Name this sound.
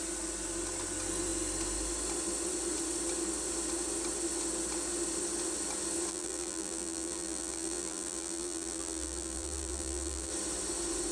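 TIG welding arc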